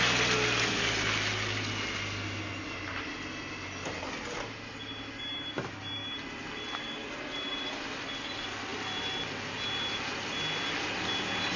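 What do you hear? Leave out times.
Truck engine running with a steady low hum while a load of trash slides and tumbles out onto the pile.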